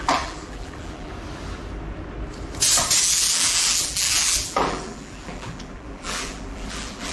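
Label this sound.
spray gun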